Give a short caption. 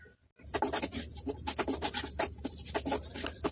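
Wooden spatula scraping and tapping against a non-stick frying pan as fried rice is stirred and turned.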